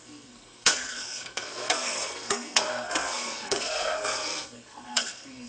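Metal spoon stirring in a stainless steel saucepan, scraping the bottom and clinking against the sides. A sharp knock about a second in, then about four seconds of continuous scraping with clinks, and one more clink near the end.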